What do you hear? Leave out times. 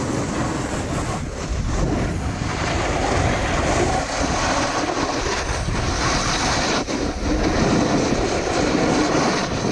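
Snowboard sliding and scraping over firm, icy snow.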